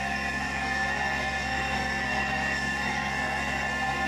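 Kubota BX23S compact tractor's three-cylinder diesel engine running steadily while its backhoe works.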